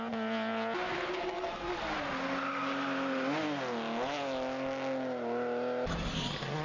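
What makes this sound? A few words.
race car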